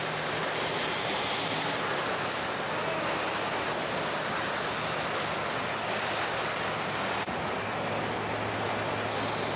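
Choppy river water splashing and rushing, with wind on the microphone and a low steady engine hum underneath.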